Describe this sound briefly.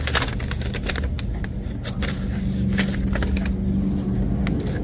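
A sheet of paper being sliced between the reel blades and bed knife of a freshly sharpened Webb push reel mower, the reel turned by hand. It makes a run of short snips and paper crinkling, the paper cut test showing a sharp cutting edge.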